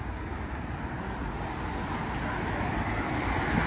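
Steady street traffic noise with a low rumble, with a passing vehicle growing louder in the second half.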